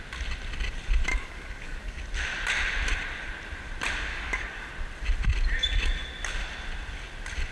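Badminton play: rackets hitting the shuttlecock with sharp cracks at irregular intervals, one every second or so, with short squeaks of court shoes and footfalls on the hall floor. The strongest hit comes a little past halfway.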